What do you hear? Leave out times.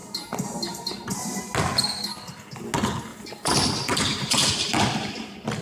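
A basketball dribbled on a hardwood gym floor, in a quick, irregular run of sharp bounces that echo around a large, empty gymnasium.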